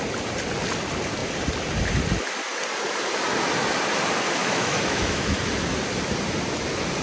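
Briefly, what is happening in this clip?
Ocean surf breaking and washing on a sandy beach in a steady rush.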